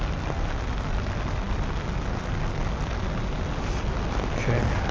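Steady rain falling, an even hiss with a few faint drop ticks over a low rumble.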